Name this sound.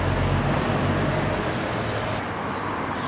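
road traffic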